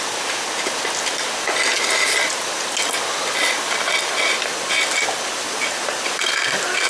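Airedale terrier puppy gnawing on a bone: faint, irregular clicks and scrapes of teeth on bone, coming in short spells with pauses between, busiest near the end.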